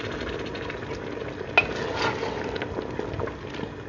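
Wooden spoon stirring a lamb-and-tripe stew in a metal pot while the liquid sizzles, with a sharp knock about two seconds in.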